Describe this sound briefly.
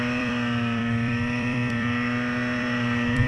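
Polaris PRO RMK 800 snowmobile's two-stroke twin engine running at high revs.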